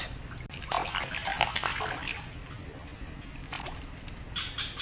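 A hooked fish splashing and thrashing at the surface of a shallow ditch, in irregular bursts around one to two seconds in and again near the end. A steady high insect buzz carries on underneath.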